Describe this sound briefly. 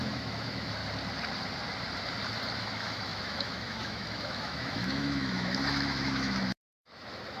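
Passenger van's engine running under load as it drives through a fast-flowing floodwater stream, over the steady rush of the water. The engine note fades.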